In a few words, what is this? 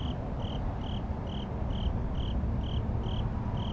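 cricket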